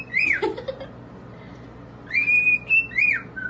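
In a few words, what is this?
cockatiel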